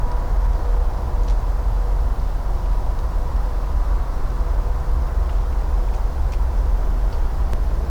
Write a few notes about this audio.
(remote microphone: AOM5024/ IQAudio/ RasPi Zero/ LTE modem)